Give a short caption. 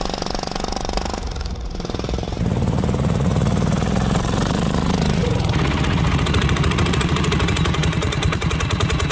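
Small diesel engine swapped into a kids' quad, running with a rapid, even knock of firing strokes.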